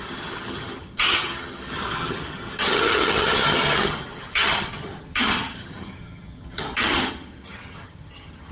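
Cordless drill-driver driving screws into the wooden boards of a birdhouse in several short bursts, with one longer run of about a second and a half near the middle.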